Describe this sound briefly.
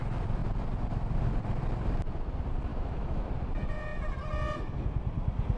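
Honda H'ness CB350's single-cylinder engine and exhaust running at a steady cruise, a dense low thump.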